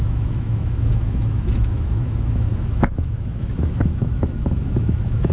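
Road and engine noise inside a vehicle's cab while driving on a freeway: a steady low rumble, with a single sharp click about two and a half seconds in.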